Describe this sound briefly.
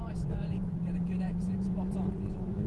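Ford Focus RS's turbocharged five-cylinder engine pulling hard under full throttle in fifth gear, heard inside the cabin.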